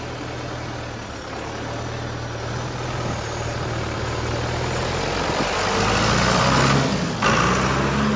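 John Deere 5510 tractor's diesel engine running steadily, then revving up about five and a half seconds in, its pitch rising. It breaks off suddenly for a moment about seven seconds in and picks up again.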